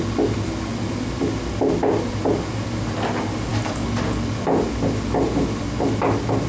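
Dry-erase marker writing on a whiteboard: short, scattered squeaks and taps of the pen strokes, over a steady low hum.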